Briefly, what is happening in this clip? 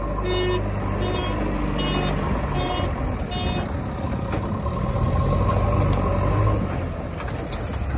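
Heavy diesel engines of a backhoe loader and tipper trucks running steadily.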